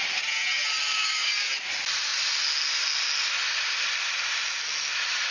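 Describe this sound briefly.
Angle grinder grinding a steel knife blank: a steady hiss of the abrasive disc on metal over the motor's whine, which wavers in pitch as the load changes. Several brief dips come as the disc is eased off and set back on the steel.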